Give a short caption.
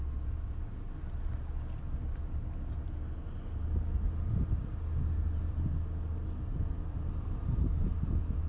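Sailboat's auxiliary engine running steadily at low speed, a low drone.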